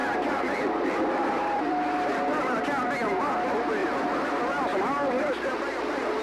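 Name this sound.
CB radio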